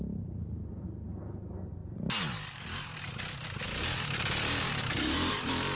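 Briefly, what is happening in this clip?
A monster truck's engine running and revving, its pitch rising and falling.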